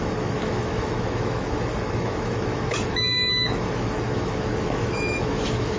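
A sharp click about two and a half seconds in, then a single half-second beep from the double-conversion UPS's alarm as utility power is cut and it goes over to battery. A second click and a faint short beep follow near the end, over a steady low hum.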